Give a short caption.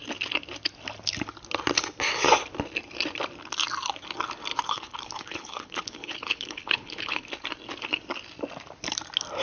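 Close-miked eating sounds: wet chewing and mouth clicks from a mouthful of seafood boil drenched in thick sauce, going on irregularly throughout.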